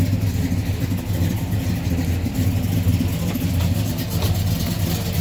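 Car engine running steadily at low revs, a deep even drone with no revving.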